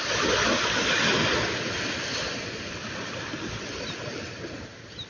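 Small waves washing onto a sandy beach, a soft surf noise that swells about half a second in and ebbs away near the end.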